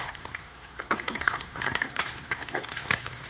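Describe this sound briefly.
Fish sizzling and crackling in hot cooking oil in a frying pan, with a metal mesh strainer clinking and scraping against the pan as it scoops the fried selayang (scad) out of the oil.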